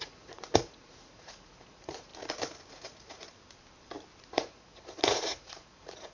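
Scissors cutting and scraping at the packing tape of a cardboard box: scattered clicks and short scratchy rustles, with a sharp snap about half a second in and a longer rustle about five seconds in.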